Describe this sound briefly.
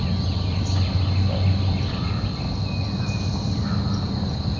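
Swamp forest ambience.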